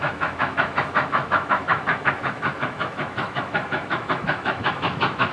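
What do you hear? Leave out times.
Norfolk and Western J-class 611 steam locomotive working under load, its exhaust chuffing in a fast, even beat.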